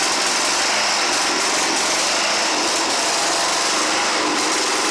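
Small gasoline engine of a Simplicity Sunrunner garden tractor running steadily, freshly started on new fuel.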